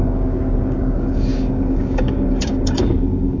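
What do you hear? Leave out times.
Porsche 957 Cayenne GTS's V8 idling steadily, heard from inside the cabin.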